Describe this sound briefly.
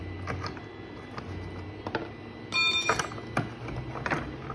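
Scattered light clicks and taps of hard plastic parts as a jointed plastic spider-prop leg joint is worked loose and taken apart by hand.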